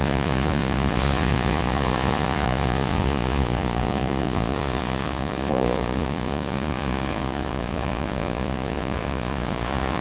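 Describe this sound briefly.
Vintage London double-decker buses running along a wet road, their diesel engines rumbling steadily under tyre hiss.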